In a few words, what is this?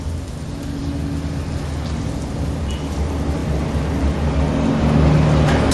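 rumble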